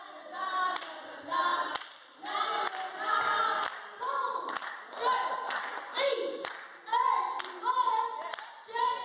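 High-pitched singing in short held phrases, with hand claps keeping a beat about twice a second.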